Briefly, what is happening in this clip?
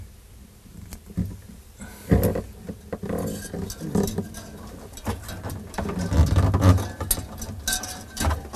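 Irregular small clicks, taps and scratches of hands working a plastic zip tie and sensor wire in among a refrigerator evaporator's aluminum fins.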